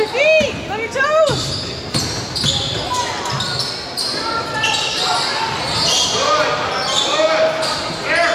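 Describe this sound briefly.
Basketball game sounds echoing in a gymnasium: a ball bouncing on the hardwood floor, sneakers squeaking, and the chatter of players and spectators.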